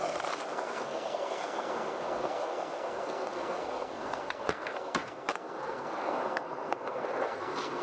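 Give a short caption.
Skateboard wheels rolling loudly on asphalt and concrete, a continuous rushing noise, broken many times by sharp clacks of the board hitting the ground during tricks.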